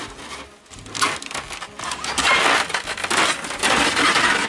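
A polycarbonate greenhouse sheet being rolled up by hand, its plastic giving a dense crackling, rustling noise. The noise starts about a second in and is loudest in the second half.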